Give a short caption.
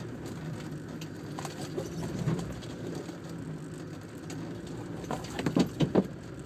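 Land Rover Defender's engine running at low revs while crawling over rough, rutted ground, heard from inside the cabin, with scattered knocks and rattles from the body and suspension.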